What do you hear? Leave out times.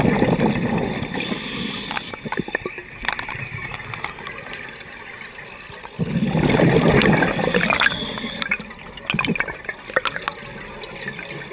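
Scuba diver's regulator breathing underwater.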